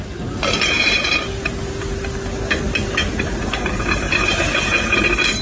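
Metal ceiling-fan motor cover handled on a steel workbench: a few light metallic clicks with brief ringing as it is set down and moved, and the rub of a cloth wiping it, over a steady low workshop hum.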